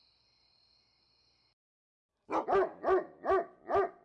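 A steady high cricket trill, which cuts out; then, after a brief silence, a dog barks loudly five times in quick, even succession, about two and a half barks a second.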